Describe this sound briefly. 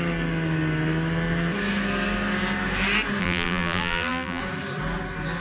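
Several snowmobiles running past one after another, their engine pitch rising and falling as each one goes by.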